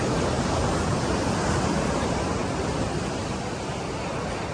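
Steady rush of sea surf breaking on the shore, with wind.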